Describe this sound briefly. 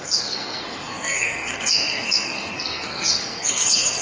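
Small birds chirping and twittering in quick, high, repeated calls over a quiet outdoor background.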